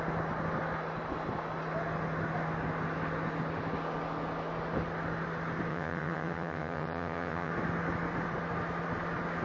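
Touring motorcycle cruising at steady highway speed: a constant low engine hum under an even rush of wind and road noise.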